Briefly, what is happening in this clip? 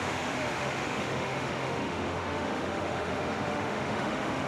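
Case IH Steiger four-wheel-drive tractor's diesel engine running steadily.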